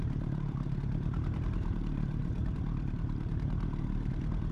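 Boat's outboard motor running steadily at low trolling speed: a constant low drone with no change in pitch.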